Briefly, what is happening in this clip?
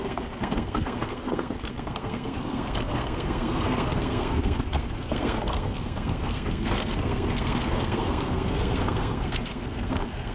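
Mountain bike riding fast down a dry dirt singletrack: a continuous rush of tyre and wind noise, with constant clattering and knocks from the bike as it runs over bumps and roots.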